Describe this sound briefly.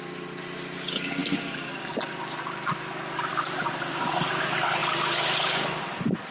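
Forklift engine running steadily as it drives across gravel, with the crunch of its tyres growing louder as it comes close.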